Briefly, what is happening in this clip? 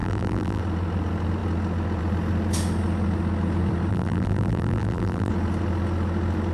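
Heavy diesel truck engine idling steadily.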